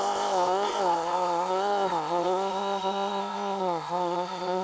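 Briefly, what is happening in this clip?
Echo two-stroke chainsaw with a hand-ground .325 chain cutting through a log at full throttle.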